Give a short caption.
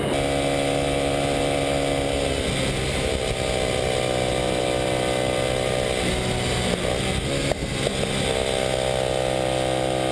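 Kawasaki KLX250SF's single-cylinder four-stroke engine through a Muzzy aftermarket exhaust, running at speed.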